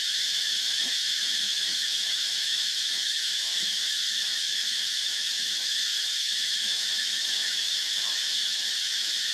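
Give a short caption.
Steady chorus of forest insects: an unbroken high-pitched drone at an even level throughout.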